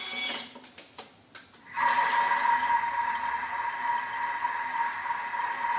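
Thermomix TM5 motor starting about two seconds in and running steadily with a constant whine, briefly stirring a liquid dressing in its mixing bowl.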